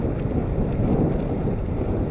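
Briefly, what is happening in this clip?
Wind buffeting the microphone while cycling.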